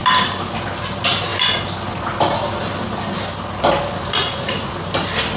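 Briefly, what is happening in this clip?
A cooking utensil stirring beef in a wok, with sharp clinks and scrapes against the pan at irregular intervals over a faint, steady sizzle.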